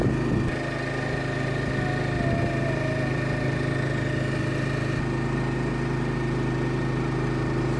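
Engine of a wooden river passenger boat running steadily under way: a low, even drone that gets a little louder about half a second in.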